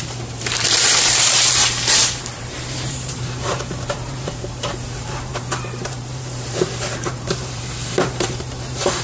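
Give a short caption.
Hands squishing and mixing a chunk of red slime into clear slime.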